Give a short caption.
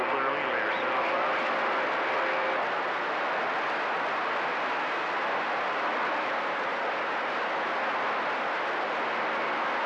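CB radio receiver on channel 28 putting out steady static and hiss, with faint, unintelligible voices and steady whistling tones from weak distant skip signals buried in the noise.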